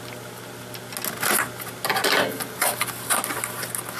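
Hands working open a cardboard product box: a series of short scrapes and clicks of fingers and cardboard, about one every half second after the first second.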